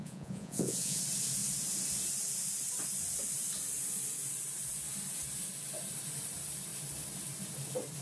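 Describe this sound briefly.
Water hitting a hot teppanyaki griddle and flashing to steam.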